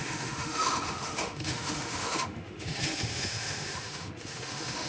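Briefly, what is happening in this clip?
A turning chisel cuts into a spinning wood blank on a lathe, making a rough scraping hiss of wood being shaved away. In the first part it breaks off briefly again and again as the tool is lifted and set back.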